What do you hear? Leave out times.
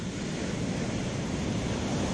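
Heavy ocean surf breaking and washing up the beach.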